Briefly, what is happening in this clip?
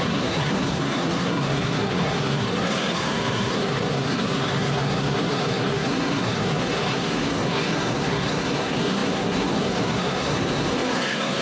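Large Mattison grinder running under power, its electric motors and pumps making a steady machine hum of several low tones over a constant hiss.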